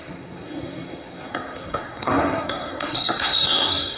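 A table tennis rally: the celluloid ball clicking sharply off the bats and the table, starting about one and a half seconds in, with the loudest hit about halfway through. Near the end, short high squeaks of rubber shoe soles on the court floor join the hits.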